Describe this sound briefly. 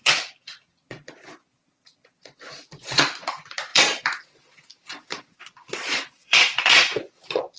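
Hands handling and opening a metal trading-card tin: an irregular string of separate clicks, taps, scrapes and crinkles with short quiet gaps between them.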